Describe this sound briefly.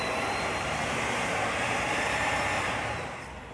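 City transit buses pulling away and driving past.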